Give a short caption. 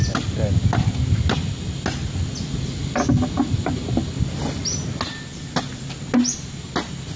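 Wood being chopped by hand.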